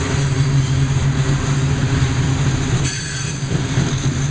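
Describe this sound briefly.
Loaded coal hopper cars of a freight train rolling past, their steel wheels making a steady rumble on the rails.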